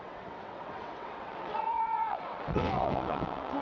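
A wrestler's body slammed onto the ring in a two-handed chokeslam: one loud impact nearly three seconds in. A long drawn-out shout comes just before it, and arena crowd noise runs underneath.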